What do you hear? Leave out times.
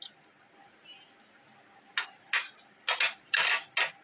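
Metal spoon and fork clinking and scraping against a ceramic plate while eating, in short irregular clicks.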